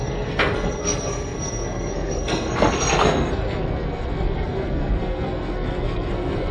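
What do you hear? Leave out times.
V/Line Y class diesel shunter and its passenger cars moving, the diesel engine giving a steady low rumble.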